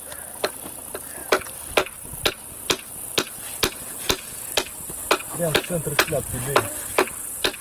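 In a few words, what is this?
hammer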